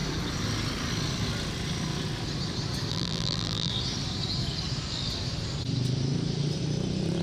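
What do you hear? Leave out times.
Street traffic ambience: motorbike engines and passing vehicles rumble steadily, with a continuous chorus of high chirping above them.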